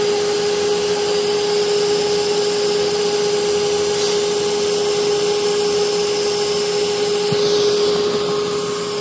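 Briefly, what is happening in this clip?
TIG welding arc burning on a 2-inch SCH10 stainless steel pipe during a main tack weld: a steady hiss with a constant hum.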